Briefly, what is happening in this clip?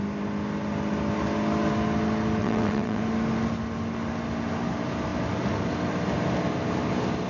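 Acura Integra's B17A 1.7-litre DOHC VTEC four-cylinder engine heard from inside the cabin, held at high revs at highway speed.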